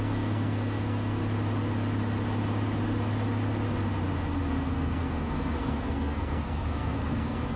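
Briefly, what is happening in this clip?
Single-engine aerobatic plane's piston engine and propeller droning steadily, heard from the cockpit.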